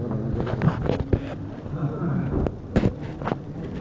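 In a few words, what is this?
crowd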